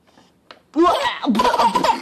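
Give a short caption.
Baby laughing in bursts: a few short laughs.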